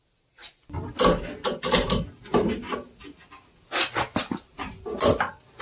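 Irregular clusters of metallic clicks and scrapes as new brake pads and the wire anti-rattle spring are squeezed and pushed into a Porsche 930 brake caliper.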